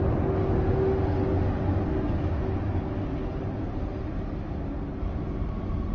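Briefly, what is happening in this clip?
A TGV Duplex double-deck high-speed trainset rolling past.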